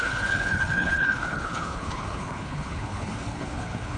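Emergency vehicle siren wailing: a slow rising and falling tone that peaks about a second in, slides down over the next three seconds, and starts to rise again at the end. Under it is a low rumble of traffic.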